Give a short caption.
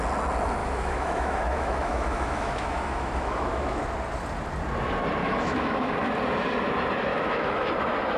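Jet airliner engines running across an airfield: a steady rumbling roar that swells and eases.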